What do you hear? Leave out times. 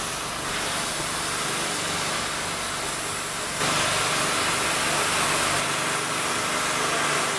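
CNC plasma torch cutting steel plate.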